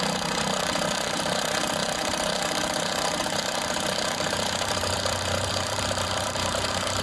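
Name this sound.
machine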